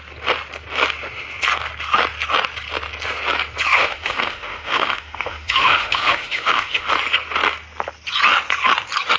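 Chunks of refrozen ice crunched between the teeth in rapid, irregular chews, several crunches a second.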